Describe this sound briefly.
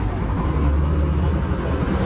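Road traffic at an intersection: a steady low rumble of idling and passing engines.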